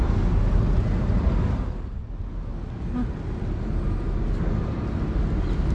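Steady low rumble of outdoor street noise, dipping for about a second around two seconds in.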